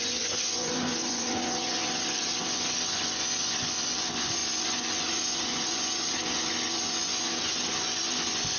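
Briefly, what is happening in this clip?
A pressure washer running steadily, its motor and pump humming under the hiss of the water jet spraying onto a shag rug.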